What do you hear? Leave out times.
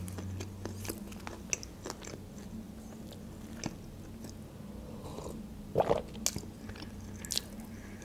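Close-miked chewing of a soft canteen-style pizza bun, with many small wet mouth clicks scattered throughout.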